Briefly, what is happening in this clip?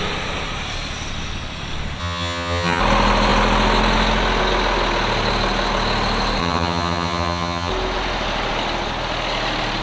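Heavy diesel engine noise across a few hard cuts. First comes a steady low hum from inside a pickup's cab.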